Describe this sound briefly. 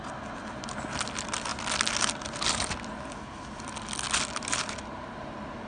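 Scissors cutting into a plastic mailing bag.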